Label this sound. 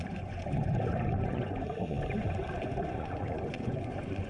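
scuba bubbles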